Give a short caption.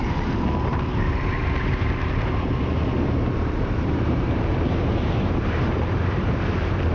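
Go-kart engine running hard at racing speed, heard on board the kart.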